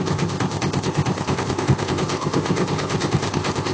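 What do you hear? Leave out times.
Four short beeps from the control-panel buttons of a CNY portable computerized embroidery machine.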